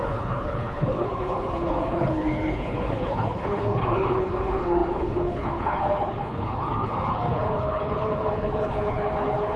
Nord, Saint Louis, Senegal - Fisherman's Village
Standing at the corner of the island facing the archipelago and the Fisherman's Village, this recording was taken at midnight. There was a huge crescent moon overhead. There were dozens of sleeping dogs lying all around me in the sand. There was a breeze coming off the ocean. In the recording you can hear all of the prayers from different mosques on the archipelago. Recorded with a Zoom H4.